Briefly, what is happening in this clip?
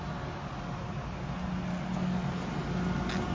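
Steady outdoor background noise with a constant mechanical hum and traffic noise, and faint voices talking now and then.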